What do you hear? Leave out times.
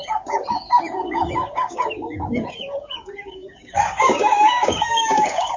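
Backyard chickens clucking in a quick series of short calls.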